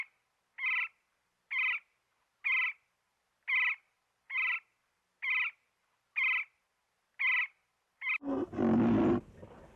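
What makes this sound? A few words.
woodpecker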